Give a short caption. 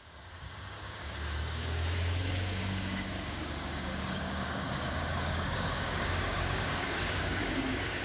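Cars driving slowly through a flooded street, their tyres pushing through and splashing the standing water over the hum of their engines.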